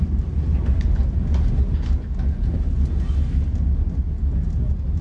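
Funicular car running down its track: a steady low rumble of the wheels on the rails, with scattered light clicks.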